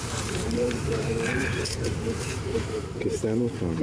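Crowd chatter: many people talking at once in overlapping voices, with no single clear speaker.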